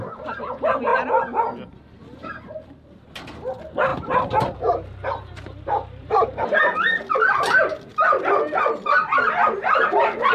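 Many dogs barking at once, a dense overlapping din that cuts off suddenly near the end.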